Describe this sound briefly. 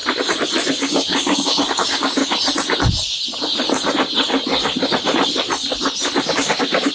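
Hundreds of young broiler chicks in a brooder, peeping continuously in a dense, overlapping chorus.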